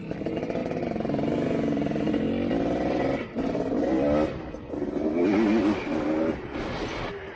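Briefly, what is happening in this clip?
Dirt bike engine running on a motocross track, its pitch rising and falling with the throttle.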